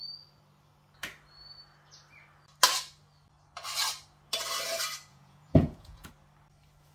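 A spoon clanking and scraping against a metal pot and a metal baking tray as thick mash is scooped out and dropped onto the tray. There are a few sharp clanks, two scraping passes in the middle, and a heavy thud near the end.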